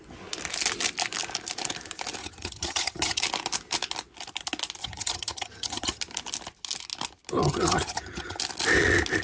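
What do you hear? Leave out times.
Wrapping being torn and crinkled off a cardboard trading-card box.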